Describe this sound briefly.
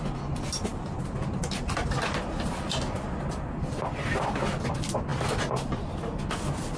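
A shirt being handled on a wooden hanger.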